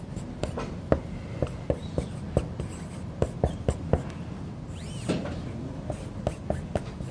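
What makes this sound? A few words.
pen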